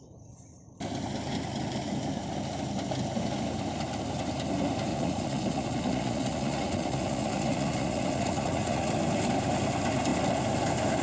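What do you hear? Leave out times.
Tractor engine running with a tractor-driven wheat reaper working.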